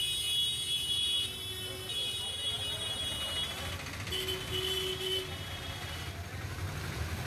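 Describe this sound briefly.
Busy street traffic: motor vehicle engines running steadily.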